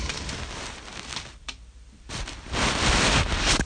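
Handling noise from a phone being carried with its lens covered: its microphone rubbing and scraping on cloth. The rubbing dies down briefly before halfway, then comes back louder with a few sharp knocks.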